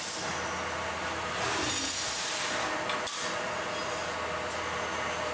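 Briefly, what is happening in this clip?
Vacuum skin packing machine running.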